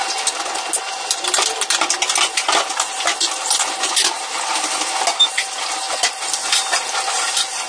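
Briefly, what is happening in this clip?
Cooking utensils clinking and scraping against pots and pans while a dish is stirred on the stove.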